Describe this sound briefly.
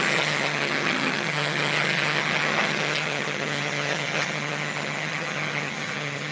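Passenger train coaches rolling past at a level crossing, their wheels clacking over the rail joints in a steady rumble.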